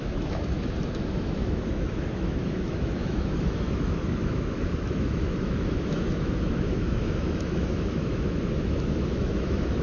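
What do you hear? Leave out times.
Steady rumbling rush of water pouring out of the dam's outflow.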